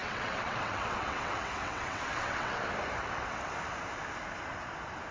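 Road traffic: a steady hiss of car tyres on the road that swells slightly about halfway through as cars pass, then eases.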